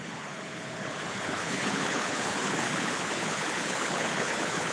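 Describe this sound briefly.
Heavy thunderstorm rain pouring onto paving and the street, with gusting wind.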